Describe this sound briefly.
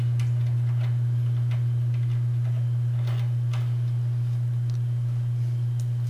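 Steady low hum under a scattering of faint, irregular ticks and clicks.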